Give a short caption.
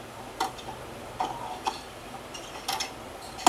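Tennis ball being struck in a doubles rally.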